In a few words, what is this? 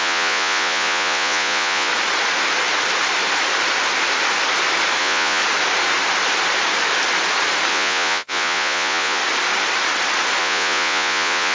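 rain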